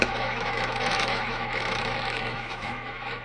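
Ball rolling and rattling in a spinning double-zero roulette wheel, with one sharp click a little under half a second in.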